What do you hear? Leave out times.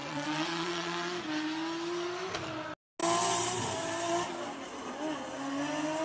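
Drift car engine revving hard while the car slides, its pitch rising and falling as the throttle is worked, with tyres squealing.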